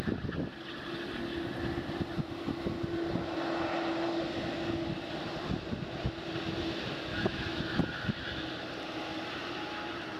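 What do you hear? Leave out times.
Boeing 787-9's General Electric GEnx turbofans running at taxi power as the airliner rolls past, a steady jet whine with gusts of wind rumbling on the microphone. Later, a business jet's engines climbing out after takeoff, with several high whining tones.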